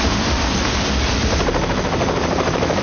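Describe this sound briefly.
Large waterfall rushing loudly and steadily.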